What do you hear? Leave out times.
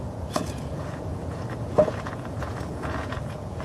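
Sharp plastic-and-metal clicks as a Mercedes intake manifold's flap actuator rod linkage is unclipped and handled by hand.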